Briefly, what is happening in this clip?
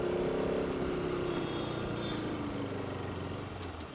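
Bajaj Pulsar RS200's single-cylinder engine heard from the rider's seat, revving up and easing off again and again while riding through town.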